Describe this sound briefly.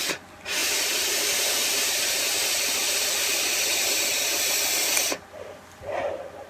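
Sub-ohm box-mod vape, a 0.33-ohm coil fired at 50 watts, hissing as it is drawn on.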